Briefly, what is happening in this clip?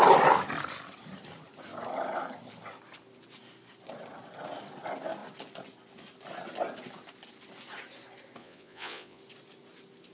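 Boxer dogs growling in play, in irregular bursts.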